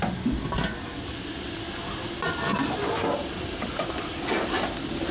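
Steady hiss of steam from an aluminium food steamer on the boil, with several light knocks and clinks of metal.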